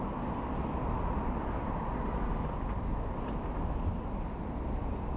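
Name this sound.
traffic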